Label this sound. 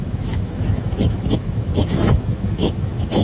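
pencil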